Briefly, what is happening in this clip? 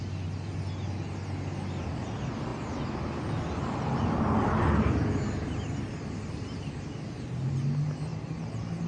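Road traffic: cars passing one after another, each swelling and fading away, four passes in all.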